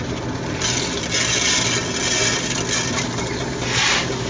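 Cumin seeds sizzling in hot oil in a frying pan, a hiss that swells about half a second in and again briefly near three and a half seconds in, over a steady low hum.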